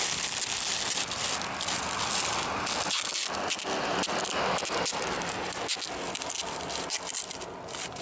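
Brown packing tape pulled off its roll and wound tightly around a plastic bag, the tape rasping as it unreels and the bag crinkling, in a continuous run of crackles.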